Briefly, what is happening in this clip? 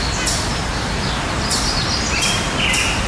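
Woodland ambience: small birds chirping over a steady background hiss.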